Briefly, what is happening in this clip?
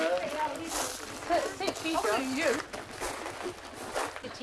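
Indistinct chatter of a group of adults and children talking over one another, with no single clear voice.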